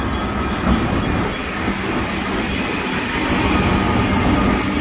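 A Melbourne Metro Comeng suburban electric train running along the station platform: a steady rumble of wheels on rail, with a faint high squeal creeping in during the last couple of seconds.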